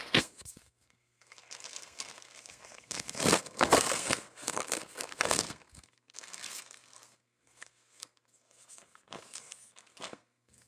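Plastic mailer bag crinkling and tearing as it is handled and pulled open, in irregular bursts: a sharp crackle about half a second in, the loudest stretch around the middle, then scattered shorter rustles.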